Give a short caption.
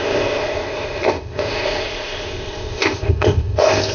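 Workshop handling sounds: a string of scrapes, rustles and clicks as tools and materials are handled.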